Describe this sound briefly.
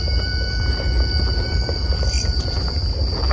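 A continuous high-pitched trill of night insects such as crickets, steady throughout.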